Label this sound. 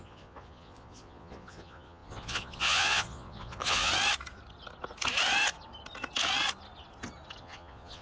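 power driver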